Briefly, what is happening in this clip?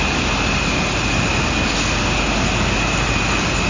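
PE stretch film production machine running: a steady mechanical noise with a constant high-pitched whine, and a few short hisses.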